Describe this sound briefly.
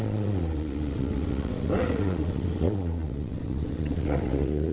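Vehicle engines running and revving: a steady low drone.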